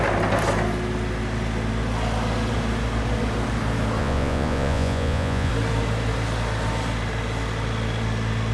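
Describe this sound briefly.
Komatsu PC35MR-2 mini excavator's three-cylinder diesel engine running steadily while the hydraulics work the boom and swing the upper body.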